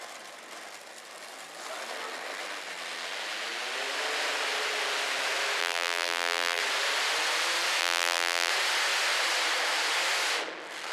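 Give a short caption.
Modified-class pulling tractor's engine at full throttle, dragging the weight sled down an indoor track.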